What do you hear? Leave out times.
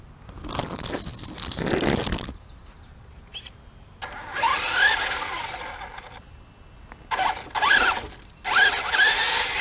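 Traxxas Stampede 4x4 VXL RC truck's brushless electric motor and drivetrain whining in repeated short throttle bursts, rising and falling in pitch, with quieter pauses between as it crawls over rock.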